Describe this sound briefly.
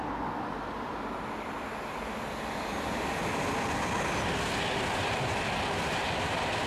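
High-speed passenger train approaching at speed and passing directly below.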